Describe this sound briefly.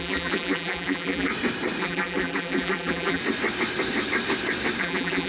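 Narrow-gauge steam locomotive working along the line, its exhaust beating in a rapid, even rhythm that grows louder as it draws closer.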